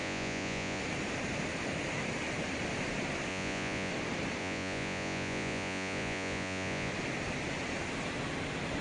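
Fast mountain river rushing over boulders and rapids: a steady, even rush of water.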